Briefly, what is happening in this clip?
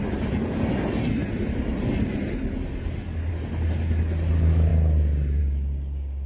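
Passenger train passing close and fast behind a WAP-4 electric locomotive: a loud rush of wheels on rail, with the coaches' wheels clattering over the rail joints.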